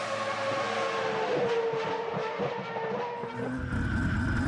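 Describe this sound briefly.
High-performance car engine at full throttle. The note first drops away.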